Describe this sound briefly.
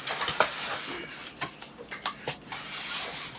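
Large cardboard shipping box being handled: flaps scraping, rustling and creaking, with scattered short knocks and taps against the cardboard.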